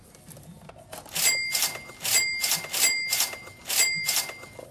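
Sharp metallic clicks, each ringing briefly like a small bell. They come in four evenly spaced pairs about three-quarters of a second apart, from the coin tray and cash box of a combination vending machine as they are pulled and handled.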